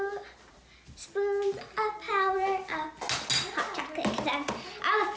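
A young girl's voice singing to herself in held, wavering notes. A few sharp clinks come about three and a half seconds in and again near the end as a mug and a hot chocolate tin are handled on the stone counter.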